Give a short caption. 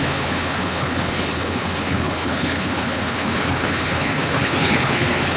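Crepe-making sounds: a wire whisk working in a stainless steel bowl, and crepe batter sizzling on a hot griddle as it is poured and spread with a wooden spreader.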